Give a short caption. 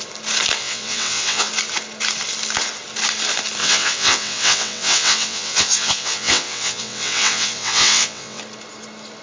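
Plastic bubble wrap crinkling and crackling as it is handled and pulled off a long metal rail, with scattered sharp clicks.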